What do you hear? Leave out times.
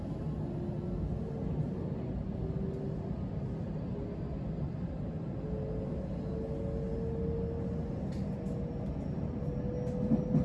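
Cabin noise of a JR Special Rapid Service electric train gathering speed: a steady low rumble of wheels on rail.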